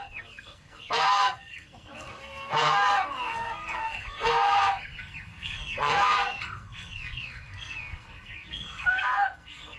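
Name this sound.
goose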